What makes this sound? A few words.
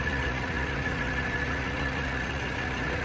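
diesel engine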